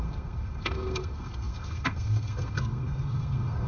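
A few sharp metallic clicks and clinks of hand tools and parts being worked on a car's engine mount, over a low steady rumble.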